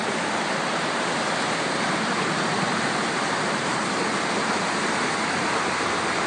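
Steady rushing of the Clark Fork River in spring flood, running high and fast below a road bridge, mixed with road traffic on the bridge.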